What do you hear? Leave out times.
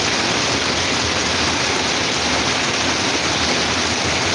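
Heavy rain pouring down, with runoff rushing across a flooded street. The downpour makes a steady, even hiss.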